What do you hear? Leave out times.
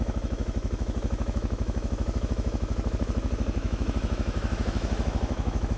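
Suzuki DR650's single-cylinder four-stroke engine running through a Dominator aftermarket exhaust, heard from the rider's position.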